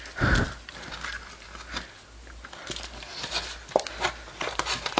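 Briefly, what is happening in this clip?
Paperboard cube box being opened by hand: the card flaps and inner sleeve rustle and scrape, with scattered small clicks.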